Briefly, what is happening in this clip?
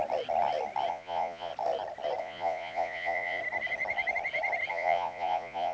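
A dense chorus of calling animals, continuous and pulsing.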